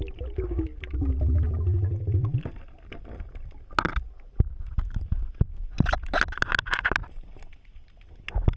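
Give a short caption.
Underwater sound picked up through an action camera's housing.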